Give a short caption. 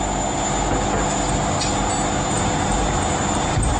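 Soft handling sounds of a potted orchid in a wooden planter box: a few light knocks and clicks.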